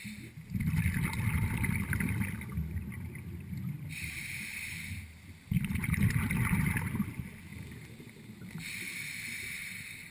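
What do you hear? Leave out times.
Scuba diver breathing through a regulator underwater.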